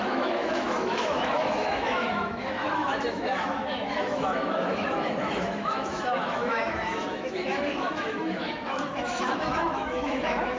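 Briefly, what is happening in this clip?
Chatter of many people talking at once, several overlapping conversations with no single voice standing out.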